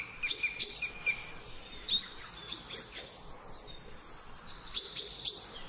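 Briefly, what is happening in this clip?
Several songbirds singing at once: a dense chorus of overlapping chirps, whistled notes and short phrases of quickly repeated notes.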